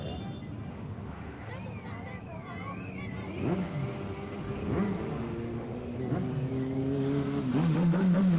Leba, city center, bridge over Leba canal - biker's parade
a numerous group of bikers cursing around the city, cranking up the engines, spinning wheels, sputtering the exhaust pipes, showing off. crowds cheering the bikers.
Leba, Poland